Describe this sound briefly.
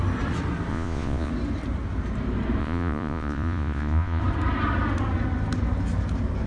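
Steady low rumble of a large vehicle engine running, over street noise.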